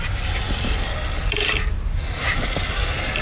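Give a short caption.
A WPL C24 RC crawler's 370 brushed motor and single-speed gearbox whirring in three short throttle bursts as it crawls over a mossy rock. A steady low rumble runs underneath.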